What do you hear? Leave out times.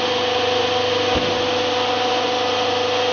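Hydraulic press running with a steady whine as the ram bears down on a piece of metal.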